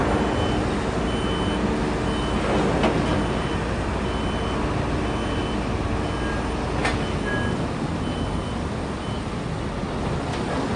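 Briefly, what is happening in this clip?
Grumman Olson step van's engine running as the van creeps forward down a lowboy trailer deck.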